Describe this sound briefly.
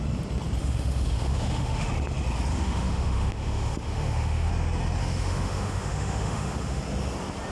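Road traffic on a town street: cars passing.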